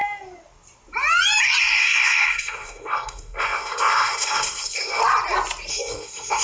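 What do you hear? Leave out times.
Two domestic cats in a standoff: one long, drawn-out yowl.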